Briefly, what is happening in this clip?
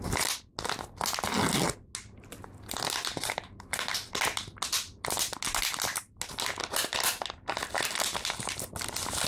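Thin plastic packaging crinkling and crackling in the hands as a packet of gel slime is opened and the slime is squeezed out of its bag.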